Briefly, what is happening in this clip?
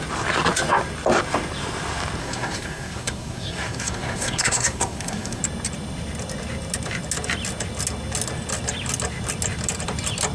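Steel wrench clinking and clanking against a gear puller as its centre bolt is turned to draw the crankshaft gear off a Ford 4.9-litre inline-six.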